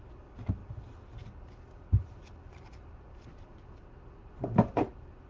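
Trading cards being handled: sparse soft card rustles and small clicks, then two sharp taps in quick succession near the end.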